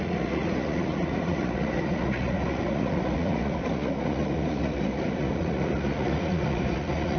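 Covered hopper wagons of a cement train rolling past on the rails: a loud, steady rumble of steel wheels on track, with a low hum running through it.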